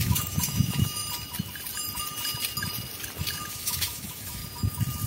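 Bells on a herd of goats clinking and ringing as the animals walk, over a low rumble that is heaviest near the start and end.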